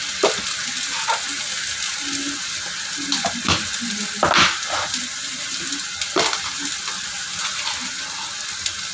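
Sweet soy sauce, chilies and garlic sizzling steadily in hot oil in a wok, with a metal spatula stirring and clicking sharply against the pan several times, loudest about three and a half seconds in.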